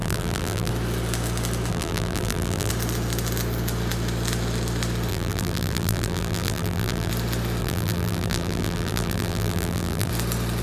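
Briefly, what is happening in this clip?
Crackle and sizzle of a 5/32" 6013 stick electrode burning in the welding arc at about 80 amps, over the steady hum of the welding machine.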